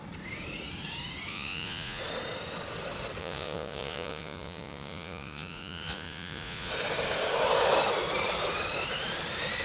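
Traxxas Rustler VXL RC stadium truck's brushless motor whining, rising in pitch again and again as the truck accelerates in several runs. A louder rushing noise about seven and a half seconds in.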